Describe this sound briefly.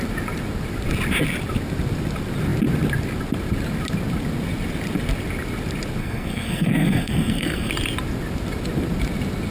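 Underwater hiss of a scuba dive, broken by irregular bursts of a diver's exhaled regulator bubbles.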